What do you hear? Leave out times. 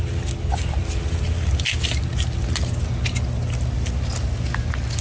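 A Great Dane sniffing and nosing among shell-covered rocks, with scattered short crunches and clicks over a steady low rumble.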